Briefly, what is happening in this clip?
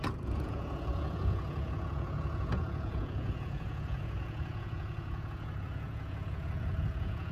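Ram 5500's 6.7-litre Cummins straight-six turbo-diesel idling steadily.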